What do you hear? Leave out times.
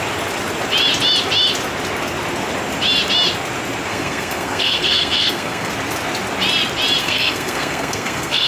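Elegant tit singing.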